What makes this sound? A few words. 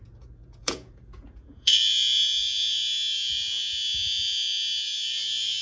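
fire alarm horn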